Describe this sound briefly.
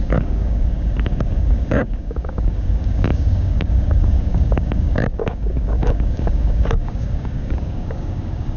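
A car driving, heard from inside the cabin as a steady low rumble of engine and road noise.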